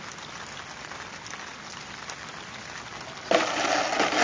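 Steady hiss of rain with faint drop ticks. About three seconds in, the electric motor and propeller of a ParkZone T-28 RC plane cut in suddenly, a loud, close whine.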